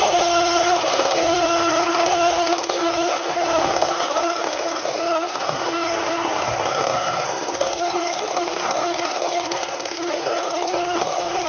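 Handheld electric mixer running at a steady pitch, its twin beaters whipping an egg and sugar mixture in a ceramic bowl until it turns white and thick.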